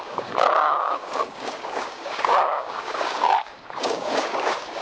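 Southern elephant seals calling in short, rough bursts, three of them louder than the rest, over a steady wash of water.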